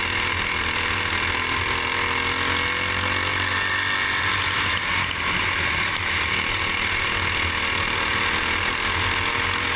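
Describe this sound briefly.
Racing kart's small single-cylinder engine running hard under race load, its pitch climbing and falling back again and again as the kart accelerates down each straight and lifts for each turn, over a steady rush of noise.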